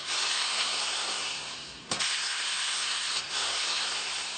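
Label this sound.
test stand actuator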